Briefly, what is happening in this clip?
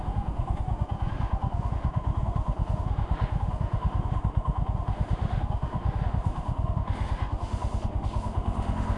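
Royal Enfield Himalayan's single-cylinder engine running steadily at road speed, heard from the rider's seat.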